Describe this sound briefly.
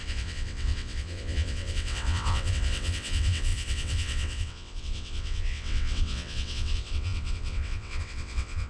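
Coloured pencil shading on paper.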